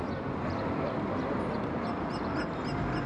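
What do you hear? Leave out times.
Steady rushing outdoor noise.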